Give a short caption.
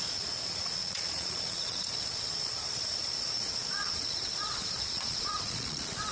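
Insects singing outdoors: a steady high-pitched trill, with a faint run of short repeated chirps lower down and a few sharp clicks.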